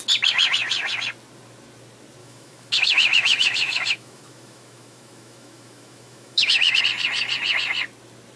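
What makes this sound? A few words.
cockatiel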